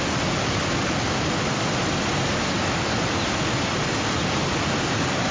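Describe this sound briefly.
Whitewater river rapids rushing: a loud, steady, unbroken wash of water noise.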